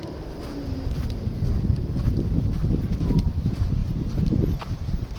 Soundscapes > Urban
Tampere tram recording
recording, Tampere, tram